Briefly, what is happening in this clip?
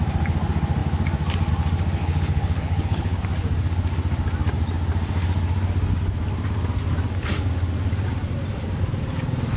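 A motor vehicle's engine running steadily, a low rumble throughout, with a few faint clicks.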